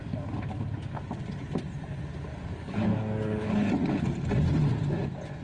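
Jeep Wrangler's engine running at low speed as it crawls down a rock ledge, its note coming up louder for a couple of seconds past the middle. A few sharp knocks of tyres and rock come in the first half.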